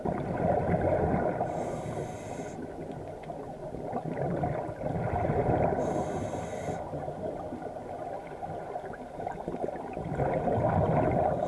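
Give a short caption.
Scuba breathing through a regulator underwater, in a slow steady rhythm. Each breath is a short hiss of inhaling through the demand valve.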